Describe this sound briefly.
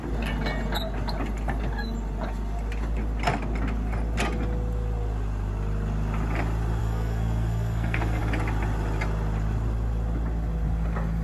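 Caterpillar hydraulic excavator's diesel engine running steadily.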